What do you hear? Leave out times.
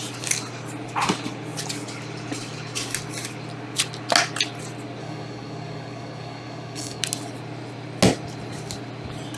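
Trading cards and a clear plastic card holder being handled: scattered light clicks and rustles.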